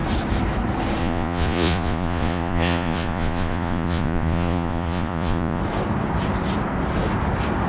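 Rustling, shuffling and light clicks from a climber's clothing and shoes moving on a steel tower-crane jib, over a steady low rumble of wind on the microphone.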